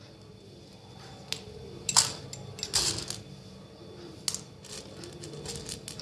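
Small plastic beads clicking and rattling against a steel plate as a needle is dipped in to pick them up, in several short rattles, the loudest about two seconds in.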